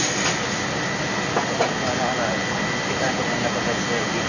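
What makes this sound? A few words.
spray can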